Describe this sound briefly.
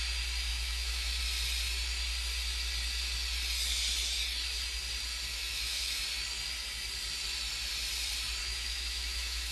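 Smith Little Torch with a rosebud tip burning steadily, a constant flame hiss that wavers slightly as the flame is moved, over a steady low hum, while it anneals a ring blank.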